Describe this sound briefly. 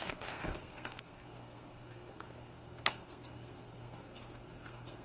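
Domestic cat eating dried bonito flakes off a ceramic plate: faint crunching and small clicks.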